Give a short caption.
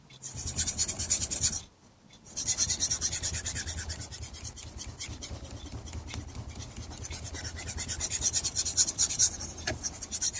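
Kai Shun chef knife's blade stroked rapidly back and forth across a wet King 6000 whetstone, a faint, fast, even scraping as the edge is polished. The strokes stop briefly a few times.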